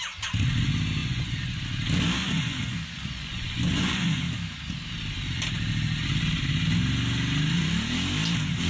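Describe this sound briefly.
Ducati Multistrada 1260's L-twin engine through a Zard stainless-steel slip-on exhaust, being revved.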